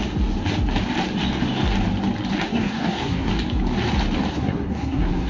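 Plastic packaging rustling and crinkling in short irregular bursts as wrapped packs of microfiber towels are handled and pulled out of a cardboard box.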